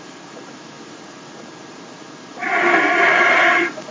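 Beginner playing one breathy note on a concert flute, an attempt at a G. It starts about two and a half seconds in and is held for a little over a second.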